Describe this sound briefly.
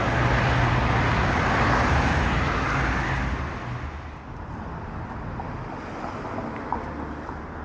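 Steady rush of dense freeway traffic, tyres and engines blending into one continuous noise.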